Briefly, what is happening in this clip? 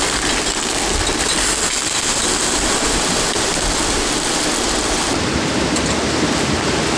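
Steady hiss of a flowing river with scattered small clicks and crackles from a small charcoal grill.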